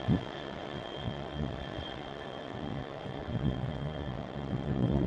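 Freight train running away into the distance: a steady low rumble with irregular low thumps, and a faint high steady tone fading out.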